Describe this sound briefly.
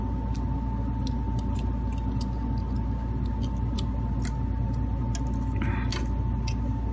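Small scattered clicks and taps of fingers and parts on an opened smartphone as its motherboard is worked free and lifted out of the frame.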